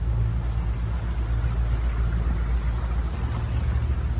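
Tour boat's motor running steadily underway, a low even drone, with a wash of water noise over it.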